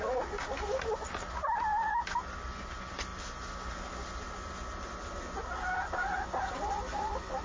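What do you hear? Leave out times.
A chicken clucking in short calls.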